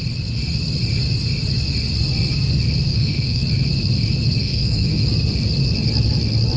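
Insect chorus of crickets trilling steadily in two high unbroken tones, over a low background rumble.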